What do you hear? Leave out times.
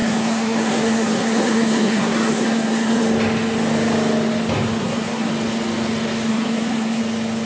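Sink deep-drawing press running with a steady mechanical hum over a broad hiss.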